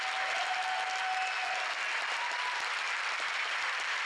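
Large theater audience applauding steadily, a dense wash of clapping.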